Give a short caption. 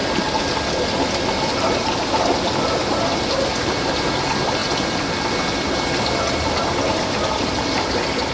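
Steady trickling and running of water from aquarium filters.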